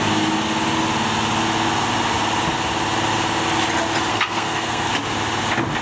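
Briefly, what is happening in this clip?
Diesel engine of a Leach rear-loader garbage truck, revved up by hand and held high to drive the hydraulic packer through its cycle.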